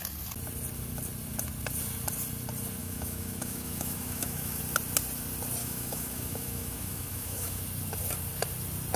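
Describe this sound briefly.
Kho quẹt (fish sauce, sugar and oil) simmering and sizzling in an aluminium wok over a wood fire, with a steady hiss and a few sharp pops and clicks.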